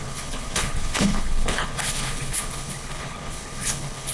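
Trading cards handled and slid against each other while being sorted by hand, with a few light clicks and taps about one to two seconds in. A faint steady low hum runs underneath.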